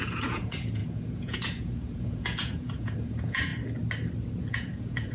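Small screwdriver backing a screw out of a model car's plastic display base: faint, irregular light clicks and taps of metal tool on plastic, with one louder click a little before three and a half seconds in, over a low steady hum.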